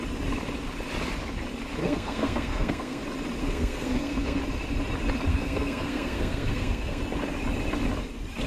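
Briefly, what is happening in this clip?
Mountain bike riding over a leaf-covered dirt trail: a continuous rumble and rattle of tyres and bike over the ground.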